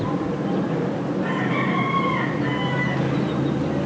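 A rooster crowing once, a call of about two seconds starting about one and a half seconds in, over a steady low hum.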